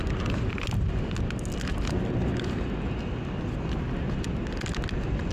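Wind buffeting the microphone in a low, steady rumble, with scattered sharp crackles and clicks through it.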